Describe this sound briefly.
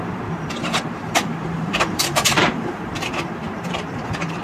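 Sharp plastic clicks and knocks as the battery cover is taken off a pistol-grip RC transmitter and the handset is handled.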